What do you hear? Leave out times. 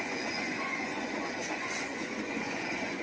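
Canadian Pacific freight train of covered hopper and tank cars rolling past at a grade crossing, with wheels clattering over the rail joints and a steady high wheel squeal.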